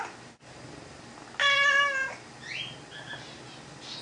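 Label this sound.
cat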